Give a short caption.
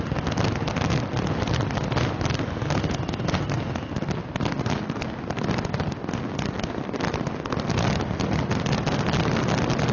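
Large fireworks display: a continuous run of overlapping bangs and crackles over a low rumble.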